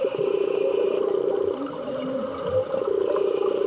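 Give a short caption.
Underwater sound picked up by a diver's camera.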